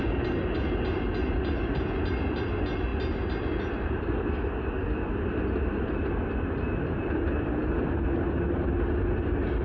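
Long Island Rail Road M7 electric multiple-unit train pulling away, its running noise a steady rumble as it recedes. A rapid high ticking, about three ticks a second, stops about three and a half seconds in.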